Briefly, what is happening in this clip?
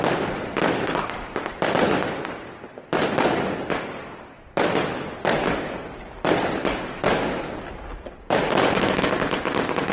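Many aerial fireworks bursting in quick succession, with sharp bangs and crackling.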